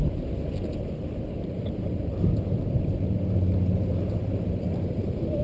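Low wind and road rumble on a bicycle-mounted camera while riding on a wet street, with the hum of a passing car coming in about halfway through.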